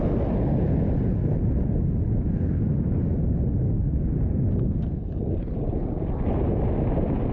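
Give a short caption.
Wind from a paraglider's flight rushing over a selfie-stick camera's microphone.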